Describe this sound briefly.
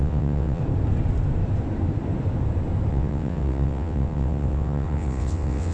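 Steady low rumble of a car driving at road speed, heard from inside the cabin: engine and tyre noise.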